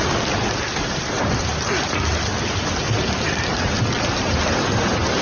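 Heavy rain and storm noise, a steady hiss with a few low rumbles through it.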